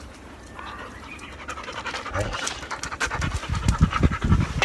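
Labrador panting in quick breaths, getting louder from about two seconds in.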